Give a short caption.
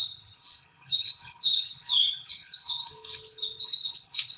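Small birds chirp rapidly and without a break over a steady high insect buzz.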